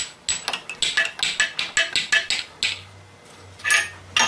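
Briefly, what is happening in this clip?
Irregular metallic clicks and clinks of tools and parts being handled on a stopped drill press, with short sharp knocks scattered throughout.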